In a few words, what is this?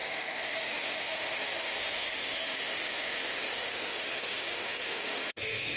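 jigsaw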